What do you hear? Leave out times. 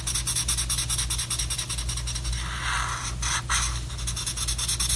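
Felt-tip marker rubbing across paper in quick back-and-forth shading strokes.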